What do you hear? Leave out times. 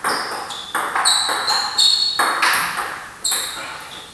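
Table tennis ball being hit back and forth with paddles and bouncing on the table: rapid runs of sharp clicks in several rallies, broken by short pauses between points.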